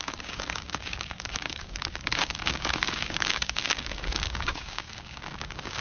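Dry feeder groundbait pattering and rustling into a plastic bucket as it is poured from its plastic packet and stirred, with the packet crinkling: a dense, uneven run of small crackles.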